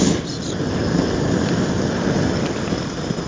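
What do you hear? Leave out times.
Hot air balloon's twin propane burner firing in three short blasts.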